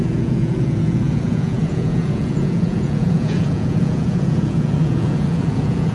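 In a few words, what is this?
machinery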